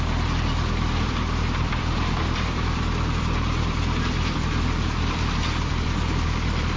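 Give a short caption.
Tractor engine running steadily as it pulls a McCormick-Deering grain binder cutting wheat, with the binder's mechanism clattering and a few sharp knocks spread through the stretch.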